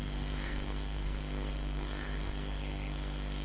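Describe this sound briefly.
Steady low electrical hum with a buzz of evenly spaced overtones and a light hiss, the background noise of the recording setup, with no speech.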